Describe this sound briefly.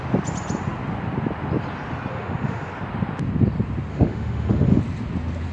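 Street ambience.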